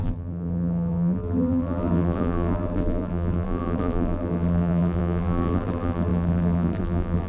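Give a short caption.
A 1000 bhp tuned Nissan GT-R R35's twin-turbo V6 under hard acceleration on a quarter-mile run, revving up and shifting through the gears.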